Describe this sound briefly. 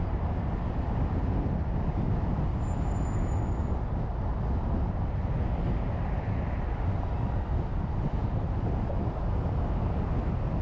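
Steady low rumble of a car driving along a city street: road and tyre noise with traffic around it.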